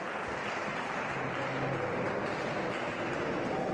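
Spectators clapping in a large hall after a point, with a sharp tick near the end.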